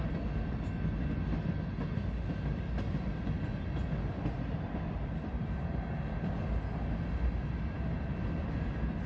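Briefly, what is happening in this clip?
Freight train cars rolling past steadily.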